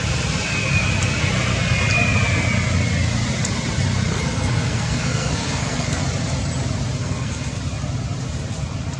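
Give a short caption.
A steady low engine-like rumble, as of distant road traffic, with faint scattered ticks over it.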